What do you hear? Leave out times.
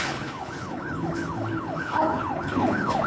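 Police siren in a fast yelp.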